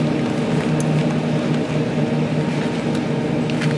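Steady electrical hum of a refrigerated meat display case, with a couple of light clicks from plastic-wrapped meat packs being handled.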